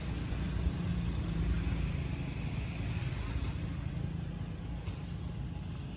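A motor engine running steadily, heard as a low rumble with a faint hum, and one sharp click near the end.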